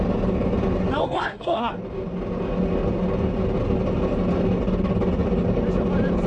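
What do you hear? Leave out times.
Drift car engine running loud inside the cabin.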